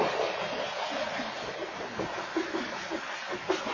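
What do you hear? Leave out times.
Freight train cars rolling past at a grade crossing, picked up by a security camera's microphone: a steady rushing noise from the wheels on the rails, with irregular clicks and knocks from wheels and couplers. There are no horn blasts.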